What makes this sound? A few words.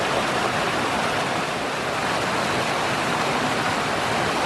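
stream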